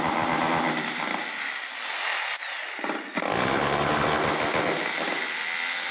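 Handheld electric drill boring small holes through a wooden nest box. The motor's whine falls as it slows about one and a half seconds in and it stops briefly, then it starts again with a rising whine and runs on steadily.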